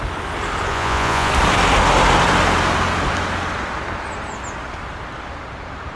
BG SaSc Car Passes Slow Speed Cars Pass Passing Berlin
Car Passes Slow Speed Cars Pass Passing Berlin
Berlin, Cars, Passes, Passing, Slow